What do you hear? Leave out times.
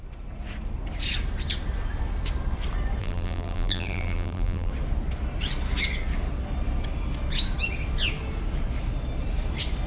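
Small birds chirping.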